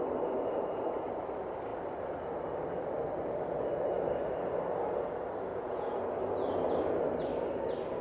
In honor of the 50th anniversary of Six Flags St. Louis, I made multiple recordings in the woods of sounds from the amusement park as I descended the hill to the park from the Rockwoods Towersite off Allenton Road. This was the closest recording of the Screamin' Eagle wooden roller coaster.
Saint Louis County, Missouri, United States, May 2021